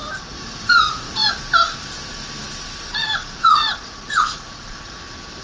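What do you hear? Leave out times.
A dog whimpering.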